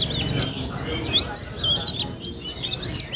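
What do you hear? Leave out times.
Caged white-eye (pleci) singing nonstop: a rapid, high-pitched stream of chirps and twittering sweeps, in the sunbird-like style fanciers call 'rasa colibri'.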